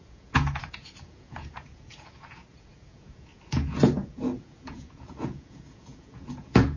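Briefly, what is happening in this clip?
Hands handling a plastic car phone mount and its packaging: scattered clicks, taps and knocks.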